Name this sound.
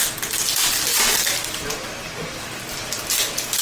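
card pack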